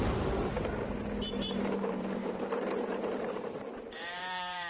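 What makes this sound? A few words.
sheep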